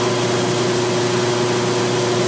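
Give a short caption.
Belt grinder running with a new 60-grit belt over an 8-inch contact wheel, its motor humming steadily, while the steel bevel of a forged adze is hollow-ground against the wheel.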